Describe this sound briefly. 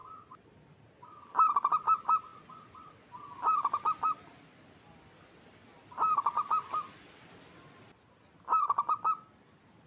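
Zebra dove (perkutut) cooing: about a dozen short phrases, each a quick run of staccato coos.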